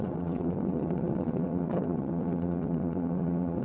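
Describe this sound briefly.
Steady drone of a car driving, heard from inside the cabin: engine hum and tyre noise on a snow-packed street, holding an even pitch.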